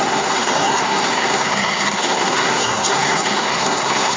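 Metal lathe running steadily while a 15/32-inch twist drill in the tailstock bores into spinning aluminium stock, opening the hole up before reaming.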